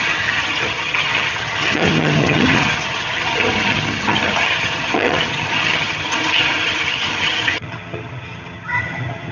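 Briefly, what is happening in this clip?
Chicken curry sizzling and bubbling in an open nonstick pan while a spoon stirs it, with scattered clicks and scrapes of the spoon against the pan; the cooking water has mostly boiled down.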